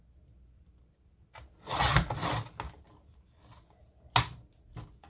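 Paper being cut: a rasping cut lasting over a second about one and a half seconds in, then a sharp click and a few light taps near the end.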